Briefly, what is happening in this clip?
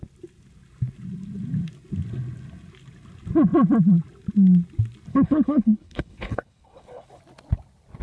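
Underwater sound from a submerged phone microphone: a steady low hum.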